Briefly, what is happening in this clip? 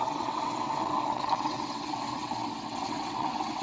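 Steam wand of a Saeco Via Venezia espresso machine steaming milk in a stainless steel pitcher: a steady hiss as the milk foams.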